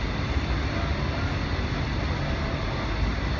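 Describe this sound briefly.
Steady urban background noise on an elevated metro platform: an even low rumble of traffic and station machinery with a faint hiss, no single event standing out.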